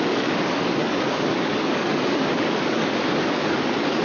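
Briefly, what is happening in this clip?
Steady rush of a mountain trout stream, water running over riffles and a small cascade.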